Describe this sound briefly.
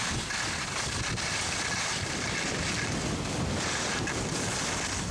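Wind buffeting the microphone of a camera carried down a ski slope, with skis hissing and scraping over the snow in surges.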